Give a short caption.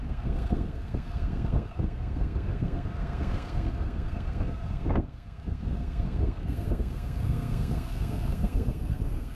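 Wind rushing over an action camera's microphone on a road bike moving at about 35–40 km/h, mixed with tyre and road noise.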